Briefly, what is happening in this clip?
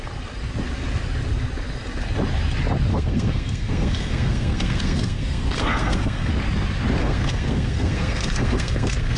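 Wind buffeting the microphone of a downhill mountain bike rolling fast down a dirt and gravel trail, with tyres crunching and the Trek Session bike clattering and rattling over bumps.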